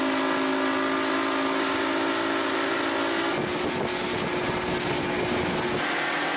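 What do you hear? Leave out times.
Mercury outboard motor running at speed, a steady droning hum under a loud rush of wind and water. The engine's pitch jumps abruptly a few times.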